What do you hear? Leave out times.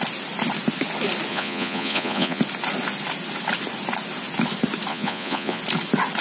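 Havanese puppies suckling from their mother: faint, irregular wet smacking and sucking clicks.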